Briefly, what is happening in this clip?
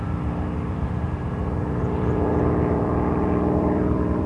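BR Standard Class 4MT 2-6-4 tank steam locomotive working under steam as it approaches, with a rapid exhaust beat over a steady drone.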